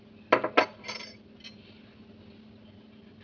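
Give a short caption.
White ceramic cup with a metal spoon in it clinking as it is set down.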